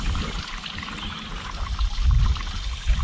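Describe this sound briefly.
Water trickling and lapping at a river's edge, with low wind rumble on the microphone.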